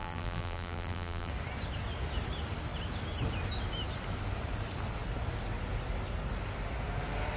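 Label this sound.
cricket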